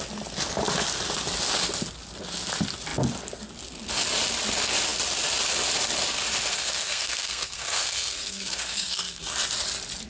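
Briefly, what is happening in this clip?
Plastic shrink wrap being torn open and peeled off a cardboard box, crinkling and crackling in irregular bursts with sharp snaps.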